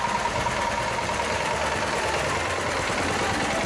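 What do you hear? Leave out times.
Vintage tractor engine running slowly at low revs, an even, steady throb as the tractor pulls past close by.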